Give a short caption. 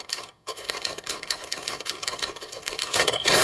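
Fast, uneven keystroke clicks of typing.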